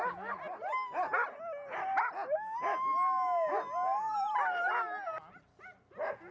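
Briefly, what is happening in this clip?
A pack of sled dogs barking and yipping over one another.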